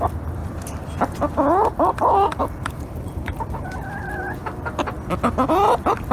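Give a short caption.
Hens clucking as they feed.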